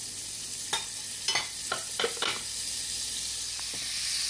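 Butter sizzling and foaming in a hot cast-iron skillet, a steady high hiss that grows a little louder near the end. A silicone spatula stirring it knocks against the pan in a quick run of sharp clicks in the first half.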